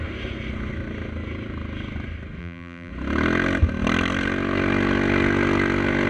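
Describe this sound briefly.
Yamaha Grizzly 700 ATV's single-cylinder engine running through an HMF aftermarket exhaust while riding.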